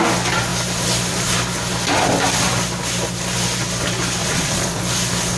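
Two short knocks in a kitchen, about two seconds apart, over a steady low hum.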